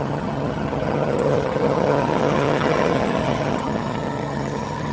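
BMW E60 M5's V10 engine running at low speed as the car rolls along, its note rising a little and easing off again about three seconds in.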